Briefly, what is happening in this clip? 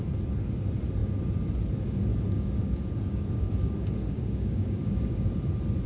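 Cabin noise inside an Embraer 175 jet on approach with flaps extended: a steady low roar of airflow and its GE CF34 turbofan engines.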